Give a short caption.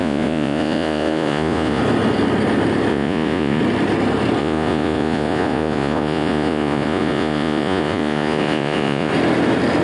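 2000 Arctic Cat 300 4x4 ATV's single-cylinder four-stroke engine, just started, idling with a few clicks.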